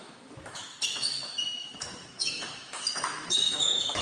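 Table tennis rally: the ball clicking sharply off the rackets and the table in quick succession, echoing in the hall.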